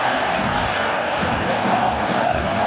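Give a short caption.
Football stadium crowd: thousands of fans' voices blending into a steady, even noise.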